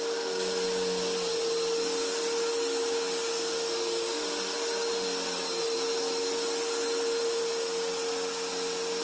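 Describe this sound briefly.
Upright vacuum cleaner running continuously while it is pushed back and forth over carpet. It makes a steady whine with a rushing of air, and its lower hum shifts up and down in pitch with the strokes.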